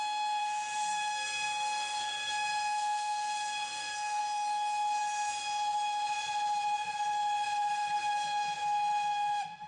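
Steam locomotive whistle blowing one long, steady note with a hiss of steam, cutting off suddenly near the end.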